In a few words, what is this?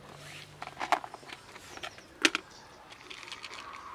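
cat food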